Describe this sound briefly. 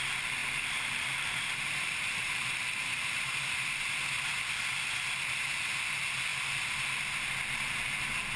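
Porsche 911 Carrera S at track speed: a steady, loud rush of wind and road noise, with the flat-six engine note faintly rising and falling underneath through the corners.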